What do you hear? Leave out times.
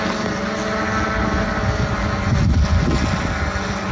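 Electric motors and propellers of a quadplane VTOL humming as it hovers and climbs.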